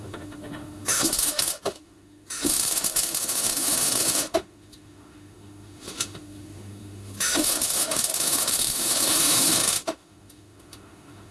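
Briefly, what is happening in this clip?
MIG welding arc crackling on steel tube in three runs.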